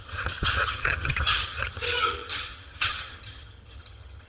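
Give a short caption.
Béhourd fighters in plate armour clashing.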